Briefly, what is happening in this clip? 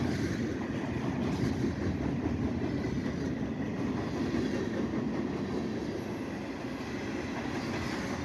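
Freight cars of a BNSF manifest train (covered hoppers and boxcars) rolling past close by at speed: steady wheel-on-rail noise that holds at one level throughout.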